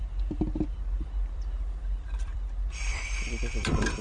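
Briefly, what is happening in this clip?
Water bubbling in a small pot of eggs on a portable butane camp stove, with dense crackling pops of the boil over a steady low hum.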